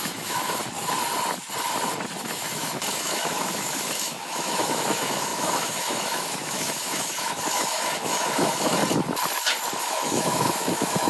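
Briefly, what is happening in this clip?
Wood lathe running with a steady whine while a hand-held turning tool cuts into the spinning blank of glued bamboo chopsticks and epoxy resin: a continuous scraping hiss with scattered ticks as shavings are thrown off.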